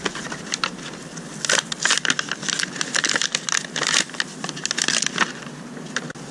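Thin plastic crinkling and crackling in quick irregular bursts, mostly between about one and a half and five seconds in, from disposable plastic gloves being pulled on and sealant-tube packaging being handled.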